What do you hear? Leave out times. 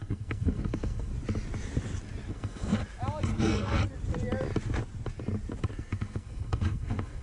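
Wind rumbling on the camera's microphone.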